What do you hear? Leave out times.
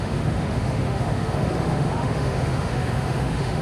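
Busy street-market din: background chatter of people over passing motorcycle and car traffic.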